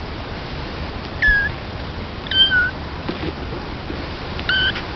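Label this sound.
kitten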